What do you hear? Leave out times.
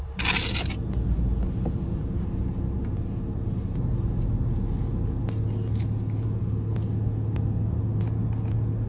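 Steady low hum of a Dodge SRT's engine idling, heard inside the cabin.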